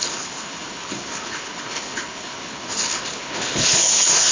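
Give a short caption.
Handling sounds at a workbench as wooden parts and a small square are moved about.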